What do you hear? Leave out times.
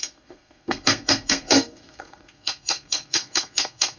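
Small hammer tapping a steel pin punch to drive the pins out of a Black & Decker power ratchet's head. The blows come as sharp metal taps.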